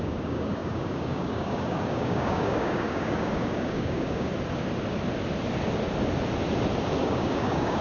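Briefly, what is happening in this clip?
Ocean surf breaking and washing up a sandy beach.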